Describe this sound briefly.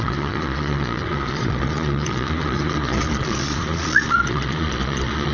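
Steady road and engine noise of a moving car, heard inside the cabin.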